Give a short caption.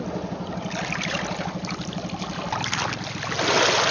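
Small waves washing in over a stony beach.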